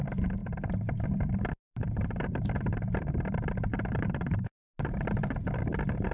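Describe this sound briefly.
Bicycle riding over a gravel track: wind buffeting the handlebar-mounted camera's microphone with a steady low rumble, and tyres crunching over loose stones with many small clicks.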